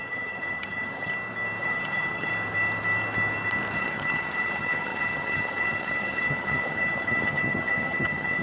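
Railroad grade-crossing warning bell ringing steadily and rapidly, about two to three strokes a second, sounding the warning that a train is approaching the crossing.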